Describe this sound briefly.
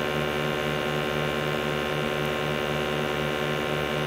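Steady electric hum of a small motor, even and unchanging, with a faint high whine over it.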